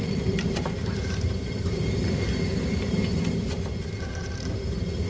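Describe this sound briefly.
A steady low rumble with a few short, high chirping calls.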